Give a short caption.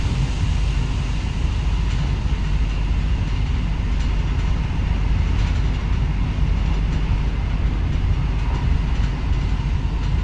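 SNCF Z 20500 double-deck electric multiple unit running along the line: a steady rumble of wheels on track, with a few faint clicks.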